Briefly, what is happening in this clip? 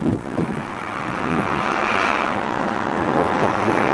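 Diesel single-decker bus running as it pulls past, over general street traffic, with wind rumbling on the camcorder microphone.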